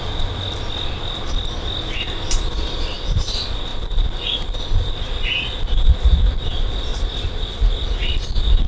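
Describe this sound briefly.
Insects chirring steadily in a fast, even pulse.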